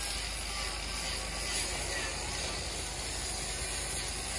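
A motor-driven machine running steadily with a fast, even mechanical rattle.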